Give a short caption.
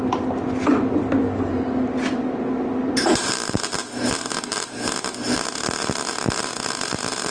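MIG welder arc crackling steadily as a bead is run over a break in a push mower's deck.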